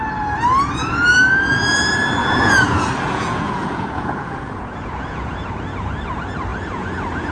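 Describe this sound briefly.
UK police vehicle sirens on an emergency run. A slow rising-and-falling wail comes first.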